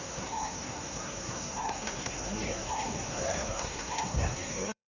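Rural ambience: a steady high-pitched insect drone with a bird calling in short repeated notes, about every half-second. The sound cuts off abruptly near the end.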